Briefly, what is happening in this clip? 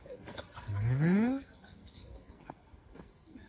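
People laughing in short repeated bursts.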